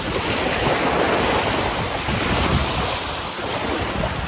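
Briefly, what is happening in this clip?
Small waves washing onto a sandy Lake Michigan shore, rising and easing, with wind buffeting the microphone in a low rumble.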